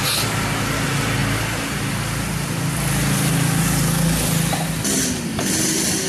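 A steady low machine hum grows louder and then cuts off about four and a half seconds in. A few light metallic clicks follow, with one sharp click near the end.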